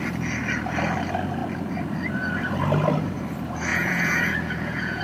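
Rock-crawler buggy's engine running steadily at low revs as it crawls up a sandstone crack, with a brief louder, higher-pitched patch about four seconds in.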